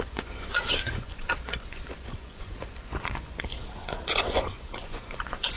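Close-up mouth sounds of someone eating black bean noodles: chewing and smacking, with a few sharp clicks, two of them close together near the end.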